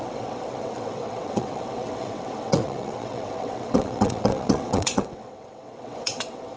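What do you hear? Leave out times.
A kitchen utensil striking a block of frozen ice, giving sharp knocks and clinks: a single hit.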